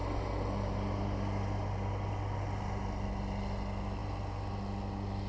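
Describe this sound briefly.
Scag Cheetah zero-turn riding mower running under load with its blades cutting grass: a steady engine drone that swells and eases gently as the mower circles the lawn.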